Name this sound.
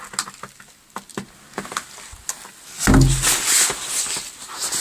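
snow crunching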